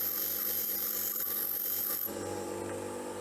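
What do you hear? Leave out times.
MacAllister bench grinder running with a steady hum while a steel lathe tool bit is ground against its wheel to shape a cutting tooth.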